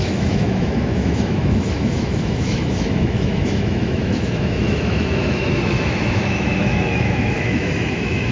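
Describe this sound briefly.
ETR 485 Pendolino electric train passing through without stopping.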